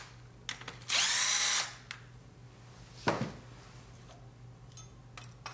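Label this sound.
cordless drill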